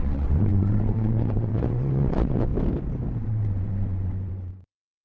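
Mitsubishi Lancer Evolution VIII RS's turbocharged four-cylinder engine heard from inside the cabin, running at a steady pitch with wind noise. The pitch drops slightly about three and a half seconds in, and the sound cuts off abruptly near the end.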